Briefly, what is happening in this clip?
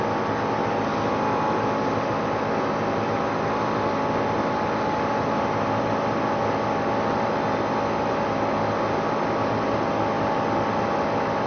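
Steady mechanical hum of an LCD screen separator machine running, with several fixed tones.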